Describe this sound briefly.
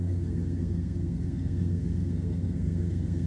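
LS-swapped Chevy Apache pickup's V8 idling just after a cold start, breathing through shorty headers, 3-inch stainless exhaust and two Flowmaster Super 44 mufflers.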